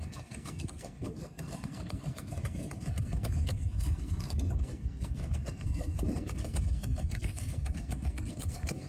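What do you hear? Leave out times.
Golden snub-nosed monkey eating a peeled orange close up: wet chewing and lip-smacking clicks over a steady low rumble.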